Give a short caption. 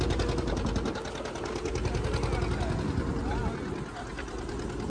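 A fishing boat's engine running under way, with rushing water and wind.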